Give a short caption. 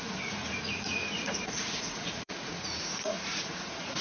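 A stainless slotted spoon clicks now and then against a wok of broth as the food is stirred, over a faint, steady low hum.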